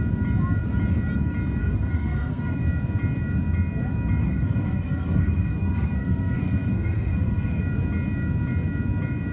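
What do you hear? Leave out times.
A Canadian Pacific GE ES44AC diesel locomotive passes close by.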